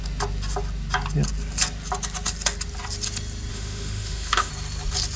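A metal paint can opener scraping and picking foam insulation out of the anode-rod port on top of an electric water heater: irregular sharp scratches and clicks, over a steady low hum.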